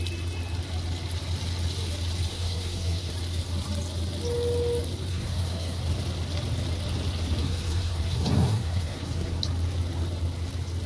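Spoonfuls of dhuska batter (ground rice and urad dal) frying in hot oil in a steel kadhai: a steady sizzle, with a couple of light clicks late on and a steady low hum underneath.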